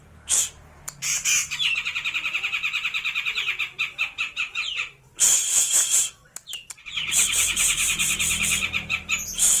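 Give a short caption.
Cucak jenggot (grey-cheeked bulbul) singing in full voice.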